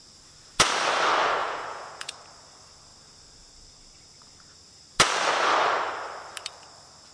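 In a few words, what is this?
revolver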